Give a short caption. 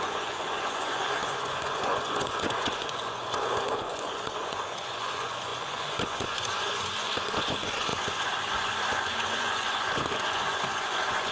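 KATO N-gauge model train running along its track, heard from a camera riding on one of its wagons: a steady mechanical whir with many small, irregular clicks and rattles.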